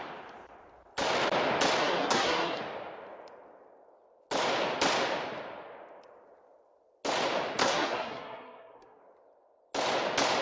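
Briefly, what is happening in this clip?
Adams Arms SF 308 .308 rifle firing rapid strings of a few shots at a time, each string trailing off in a long echo. The rifle is fired first with a flash hider.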